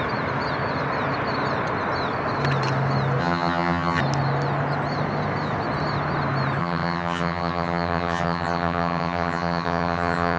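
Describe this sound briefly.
Steady distant jet rush from a taxiing CRJ-200 regional jet.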